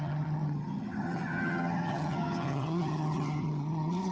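Drift car engines revving, their pitch rising and falling as the cars slide through a corner, over tyre squeal.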